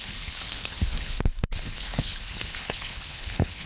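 Meat sizzling in butter in a frying pan over a campfire, as a steady hiss with scattered sharp pops and crackles. One louder crack comes about one and a half seconds in.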